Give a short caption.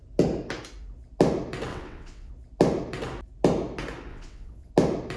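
A baseball being fielded on short hops.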